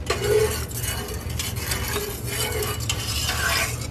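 A utensil stirring thin broth in a metal stock pot, scraping and clinking against the pot's sides and bottom: the thickener is being stirred in so it dissolves without clumps as the broth comes back to a boil.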